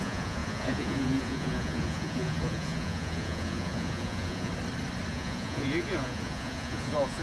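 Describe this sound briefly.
Car engine idling with a steady low hum.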